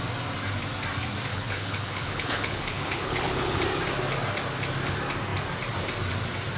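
A run of light, sharp clicks or ticks, about three a second, starting about half a second in, over a low steady hum.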